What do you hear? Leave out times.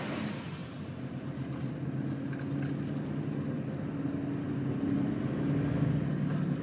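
Diesel lorry engine running on the road.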